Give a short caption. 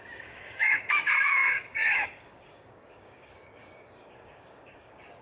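Red junglefowl rooster crowing.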